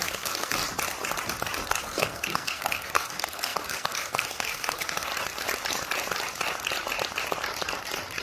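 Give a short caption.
Audience applauding steadily, many hands clapping in a dense, even patter.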